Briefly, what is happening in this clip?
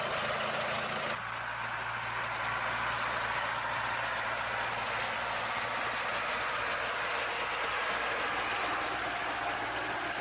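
Deutz-Fahr tractors' diesel engines running steadily, with mechanical noise from the machinery.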